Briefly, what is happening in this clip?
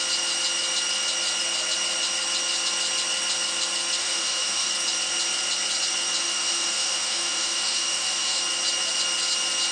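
Fadal CNC mill's spindle running at a steady high whine while its cutter mills plastic handle blanks.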